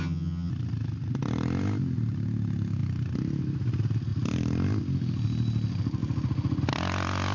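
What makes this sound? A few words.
ATV engine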